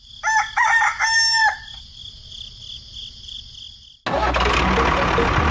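A rooster crows once, one long call. About four seconds in, a steady motor running sound cuts in abruptly: the miniature toy tractor running.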